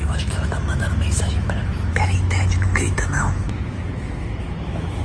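A man whispering close to the microphone for a few seconds, with a steady low hum underneath.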